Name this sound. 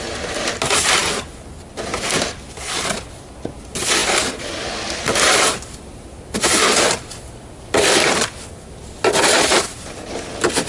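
snow shovel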